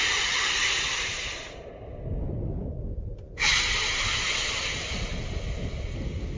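Two loud bursts of hissing, each starting suddenly and fading away over about two seconds, the second about three and a half seconds after the first.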